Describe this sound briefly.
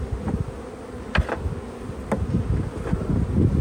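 A cloud of Italian honeybees buzzing steadily around freshly installed hive boxes, with a few sharp wooden knocks as foundation frames are set into the hive body and low gusts of wind on the microphone.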